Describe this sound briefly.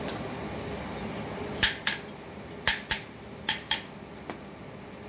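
Hammer striking metal on a three-phase electric motor's end shield during reassembly: a light tap.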